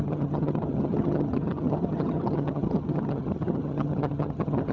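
Wind noise on the microphone of a moving motorcycle: a steady rushing with constant rapid crackling gusts, any engine note buried beneath it.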